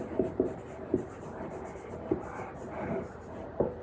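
Marker writing on a whiteboard: a quick run of short taps and strokes of the tip, fainter scratching in the middle, and one sharper tap near the end.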